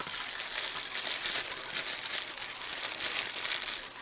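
Small clear plastic bag crinkling as it is handled and opened by hand, with an irregular run of faint crackles.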